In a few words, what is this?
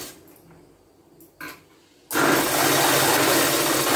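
sewing machine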